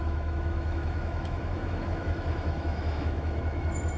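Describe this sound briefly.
A string of CSX diesel-electric locomotives rolls close past, pulling tank cars, with a heavy low engine rumble.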